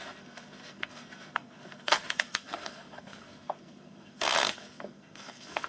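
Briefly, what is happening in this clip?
Nylon zip ties being cinched tight around a PVC dome hub's edge ring.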